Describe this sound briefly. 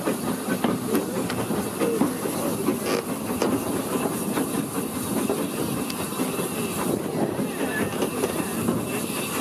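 Steam locomotive No. 2 running along the line, heard from its footplate: a steady clatter of wheels over the rail joints mixed with the hiss of steam.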